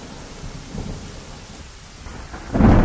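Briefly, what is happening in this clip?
Thunderstorm: steady rain with thunder rumbling throughout.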